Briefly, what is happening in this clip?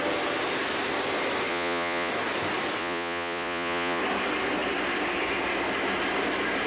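Three-rail O-gauge model trains running on the layout track, a steady clatter and rattle of wheels and running gear.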